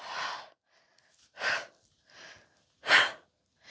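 A woman breathing hard through her mouth, about five short, noisy breaths in and out, from the exertion of holding a glute bridge.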